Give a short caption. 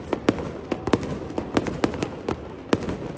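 Fireworks display.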